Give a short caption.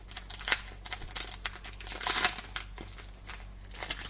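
A foil Panini Select trading-card pack being torn open, its wrapper crinkling and crackling as it is pulled apart, with several louder bursts of crinkling.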